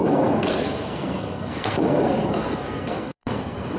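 Two sharp knocks of a cricket ball struck during net practice, about two seconds apart, each ringing out in an echoing concrete hall.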